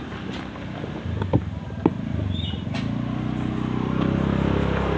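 A vehicle engine running with a low, steady drone that grows louder through the second half. Two sharp knocks come about one and a half and two seconds in, the second much louder, as the loaded pickup is handled at its tailgate.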